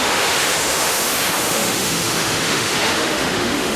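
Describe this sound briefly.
Loud, steady rushing roar of jet engines at high power on an aircraft carrier's flight deck, mixed with the hiss of catapult steam and wind on the microphone.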